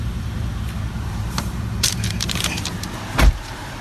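A steady low rumble with a few light clicks, then one short, loud thump about three and a half seconds in, at a car's open driver's door.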